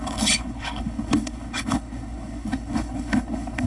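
Cardboard box and plastic packaging being handled: a short rustle about half a second in, then one sharp click and a few smaller clicks and taps.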